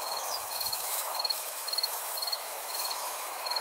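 Insect chirping: short, high, pulsed chirps repeating about twice a second over a steady hiss of outdoor field ambience.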